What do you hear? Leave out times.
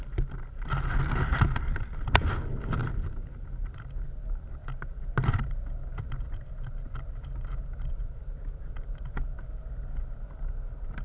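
Wind buffeting the microphone of a kite-borne action camera: a steady low rumble with scattered sharp clicks and knocks.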